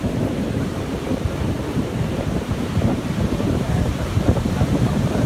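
Ocean surf washing up a sandy beach: small waves breaking and foamy water rushing over the sand, a continuous wash, with wind buffeting the microphone.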